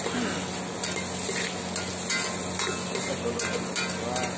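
Chopped onion and tomato sizzling in hot oil in a pot while a metal ladle stirs them. The ladle scrapes and clinks against the pot every half second or so.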